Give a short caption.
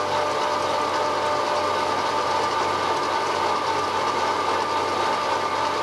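A milling machine running and drilling into an aluminium disc clamped on its table.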